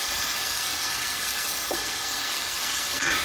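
Vegetable stew simmering in a cast-iron skillet with a steady soft sizzle. There is a small tap about one and a half seconds in and a sharper knock near the end as chunks of sweet potato are dropped into the pan.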